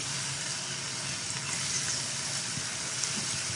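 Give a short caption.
Prawn rolls deep-frying in hot oil: a faint, steady sizzle with a few light crackles.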